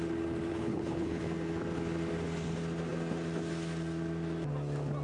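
Motorboat engine running steadily under way, a constant drone with wind and water rushing over it. The engine note shifts abruptly to a different pitch near the end.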